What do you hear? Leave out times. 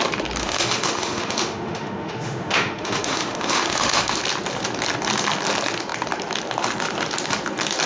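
Thin plastic packaging crinkling and rustling in a steady stream of small irregular crackles as it is unwrapped from a metal grill part.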